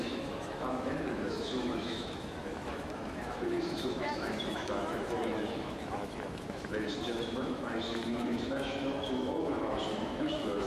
Recorded on a bench next to the escelator
7 May 2012, ~14:00